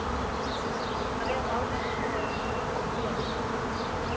Prinzessinnengarten Moritzplatz, Prinzenstraße, Berlin - colony of bees
Prinzessinnengarten Berlin, suddenly a colony of bees appeared in the garden, gathering just above me in a tree.
(Sony PCM D50)